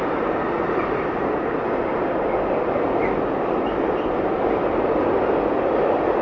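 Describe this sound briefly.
Intermodal freight train of container wagons rolling past at speed: a steady, loud rush of steel wheels on rail.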